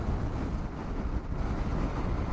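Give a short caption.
Steady wind rush on the microphone of a Royal Enfield Interceptor motorcycle riding at highway speed, with the engine and road noise buried under it.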